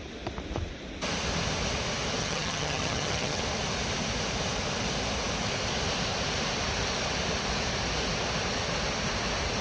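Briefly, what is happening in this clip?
Lower Tahquamenon Falls: the steady rush of water pouring over the falls.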